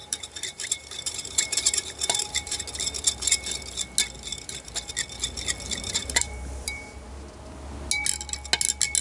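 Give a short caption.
A stirring rod clinking and scraping against the inside of a beaker in rapid, uneven ticks as a cloudy solution of urea and nitric acid is stirred.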